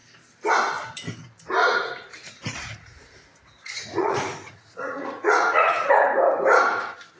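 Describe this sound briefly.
Dog barking repeatedly, in runs of a few barks with short pauses between.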